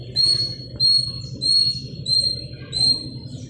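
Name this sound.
bird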